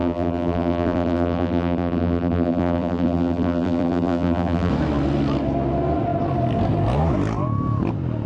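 Several sidecarcross outfits racing on a motocross track at full throttle, their engines overlapping and revving up and down as they hit the jumps and corners.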